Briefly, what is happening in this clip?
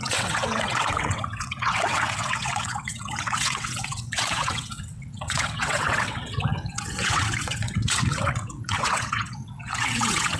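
Hands stirring and scooping shallow muddy water inside a fine-mesh fishing net: irregular sloshing and trickling, with a couple of sudden, sharper sounds.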